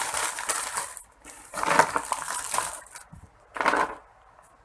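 Crisp snacks rattling into a plastic tub and plastic snack packets crinkling, in three bursts, the last a short one about four seconds in.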